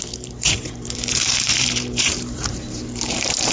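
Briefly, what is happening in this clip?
Crunchy bead-filled slime, clear slime packed with green and clear beads and pink foam beads, squeezed and stretched by hand. It gives off dense crackling and popping that swells and fades with each squeeze.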